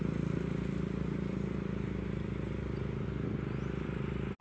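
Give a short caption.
Heavy truck's diesel engine giving a steady low drone as it climbs toward the roadside.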